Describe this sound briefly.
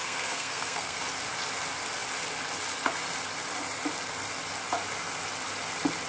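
Chopped tomatoes sizzling in hot oil with fried onions in a non-stick frying pan on high flame, stirred with a wooden spatula that scrapes and taps the pan now and then.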